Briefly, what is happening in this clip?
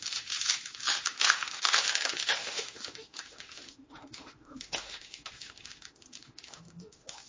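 Foil trading-card pack wrappers crinkling and tearing in irregular bursts as packs are opened and handled.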